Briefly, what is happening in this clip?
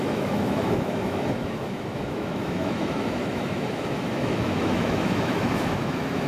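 Steam-hauled passenger train, LNER B1 61306 Mayflower and its coaches, running through the station at speed: a continuous loud rumble and clatter of wheels on rail as the coaches pass.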